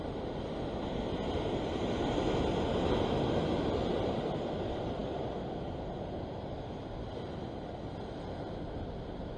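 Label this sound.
ocean waves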